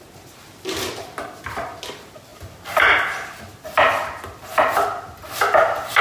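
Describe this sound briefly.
Kitchen knives dicing raw potatoes on wooden cutting boards.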